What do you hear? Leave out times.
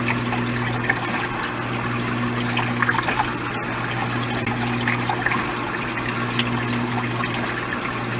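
Aquarium equipment running: steady trickling, bubbling water over a constant low hum.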